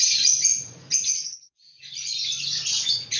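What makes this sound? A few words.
lovebird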